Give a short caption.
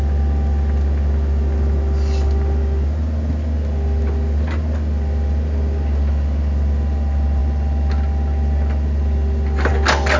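Mini excavator's diesel engine running as the machine claws its way up a steep slope.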